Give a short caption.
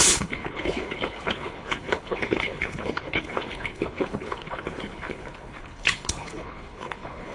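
A person biting into and chewing an oven-baked chicken drumstick close to the microphone, with many small wet clicks of chewing.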